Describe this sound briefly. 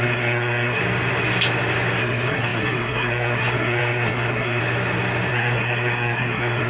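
A steady mechanical hum with a low droning tone and a hiss over it, unchanging throughout, with a few faint clicks.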